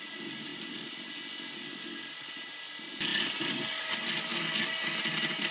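Electric hand mixer with twin wire beaters running at low speed, whipping homemade cream in a glass bowl: a steady whine that grows louder and harsher about three seconds in.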